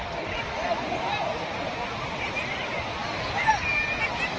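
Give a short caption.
Surf breaking on a sandy beach under the voices of a crowd of bathers: scattered shouts and calls over a steady wash of waves.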